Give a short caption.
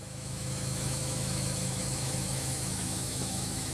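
CNC cutting torch burning through steel plate.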